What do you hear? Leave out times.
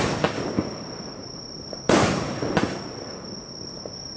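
Consumer fireworks battery (cake) firing brocade-tail comet shots one after another.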